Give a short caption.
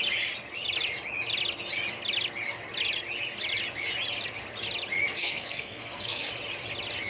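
A flock of budgerigars chirping and chattering continuously, a dense steady stream of high quick chirps and warbles.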